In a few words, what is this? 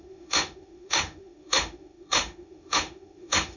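metronome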